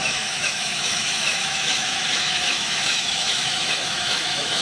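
Steady hiss of steam escaping from a standing steam locomotive, with no exhaust beat, growing a little louder toward the end.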